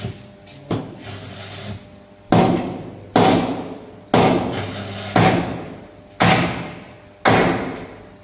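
Heavy hammer blows on metal, about one a second from about two seconds in, each ringing out and fading before the next, over a steady high pulsing chirp.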